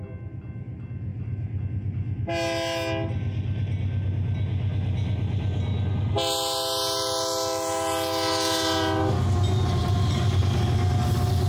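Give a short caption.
BNSF freight train's lead locomotive, a GE Dash 9-44CW, sounding its horn for a grade crossing: a long blast, a short blast.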